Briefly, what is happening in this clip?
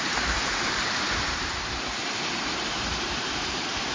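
Mountain stream rushing over rocks, a steady rush of water.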